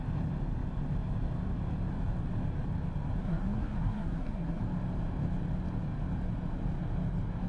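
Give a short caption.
Steady in-cabin noise of a 2013 Mercedes-Benz C 200 CDI station wagon cruising at about 180 km/h. Wind and tyre noise blend with the hum of its 2.1-litre four-cylinder diesel, heaviest in the low end and holding even throughout.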